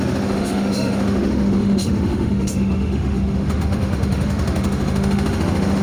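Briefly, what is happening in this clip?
Fishing boat's engine running steadily with a constant low hum and a fast knocking rhythm.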